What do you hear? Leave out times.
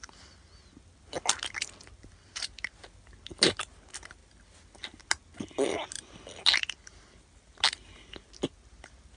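A person chewing and biting close to the microphone.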